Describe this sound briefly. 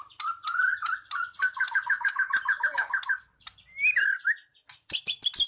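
Bornean white-rumped shama singing loudly: varied whistled phrases.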